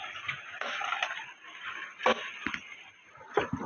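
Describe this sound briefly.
Dry bamboo poles being pulled down and handled: several sharp knocks and cracks.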